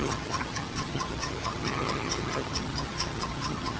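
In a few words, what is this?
oven timer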